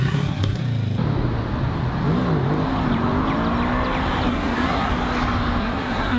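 Honda CBR500R's parallel-twin engine revving hard as the bike is held in a wheelie, its pitch rising and dipping as the throttle is worked.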